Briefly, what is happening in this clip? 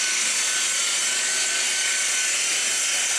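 Hand rubbing on a painted steel panel with a few light knocks.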